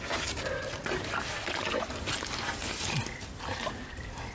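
Bare hands digging and working in wet mud: irregular wet squelches and slaps, busier at first and thinning out toward the end.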